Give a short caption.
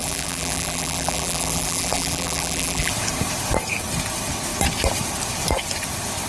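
Steady sizzle of food frying in a pan, with sharp clicks and knocks of a utensil stirring against the pan.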